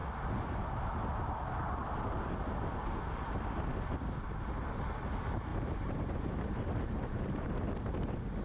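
Steady wind buffeting on a bike-mounted camera's microphone while riding fast on a road bike, a dense rushing noise, heaviest in the low end, that never lets up.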